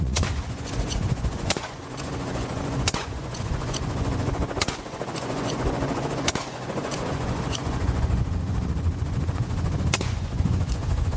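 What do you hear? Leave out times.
Helicopter running, heard from inside the open cabin.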